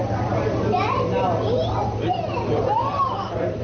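Indistinct background voices in a busy restaurant dining room, some of them high-pitched and rising and falling in pitch, over a steady low hum.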